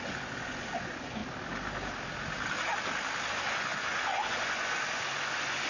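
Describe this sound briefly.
Land Rover Discovery engine running steadily as the vehicle crawls through a creek, with a constant rush of water around the wheels.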